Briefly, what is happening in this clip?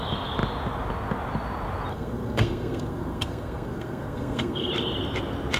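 Spade digging at the edge of a stone-lined fire pit.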